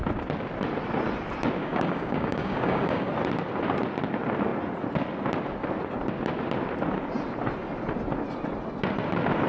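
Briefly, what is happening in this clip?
Aerial firework shells bursting in rapid succession: a dense, unbroken string of sharp bangs and pops.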